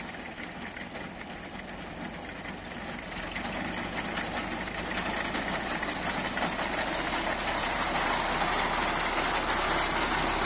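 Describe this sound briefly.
A Belarus tractor's diesel engine running under load, with the rattle of a front-mounted wheat reaper's cutter bar.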